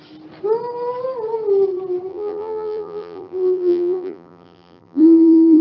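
A woman humming a slow, wordless tune to herself, holding long notes that slide gently up and down. She starts about half a second in, pauses near the end, and picks up again just before it ends.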